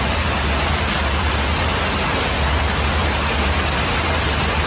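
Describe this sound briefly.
Steady rain on a tin roof: an even hiss with a low rumble underneath that swells and fades.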